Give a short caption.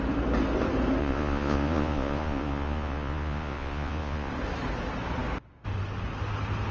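Steady road and tyre noise of a car driving on a snowy highway, heard from inside the cabin, with a low engine hum underneath.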